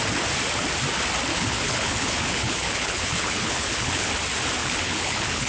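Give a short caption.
Steady rush of running water, like a small stream or cascade splashing, holding even throughout.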